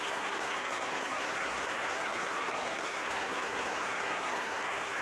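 A roomful of people applauding.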